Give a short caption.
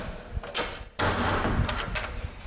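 A bunch of keys jangling.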